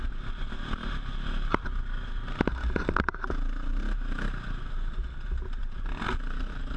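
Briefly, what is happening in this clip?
KTM 450 EXC single-cylinder four-stroke dirt bike engine running on a rough trail, the revs rising and falling with the throttle. Frequent knocks and clatter from the bike going over rough ground.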